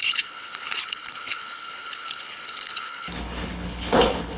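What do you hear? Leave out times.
Plastic door trim on a Tesla Model 3 being pressed and snapped back into place.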